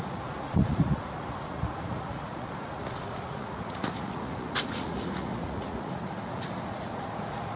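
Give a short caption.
Insects trilling steadily at a high pitch over the quiet, steady hum of a Panasonic F-1208 12-inch oscillating table fan running.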